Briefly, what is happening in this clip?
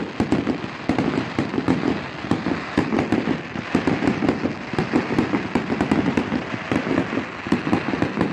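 Fireworks display at full barrage: a dense, continuous run of shell bursts, bangs and crackling.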